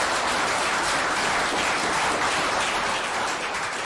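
Audience applauding steadily, a dense sound of many hands clapping that begins to die down near the end.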